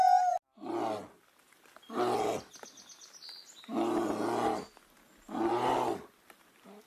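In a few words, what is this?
gibbon, bear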